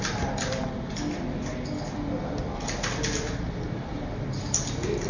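Scattered computer keyboard keystrokes and mouse clicks, a few sharp clicks spaced irregularly over a low steady room background.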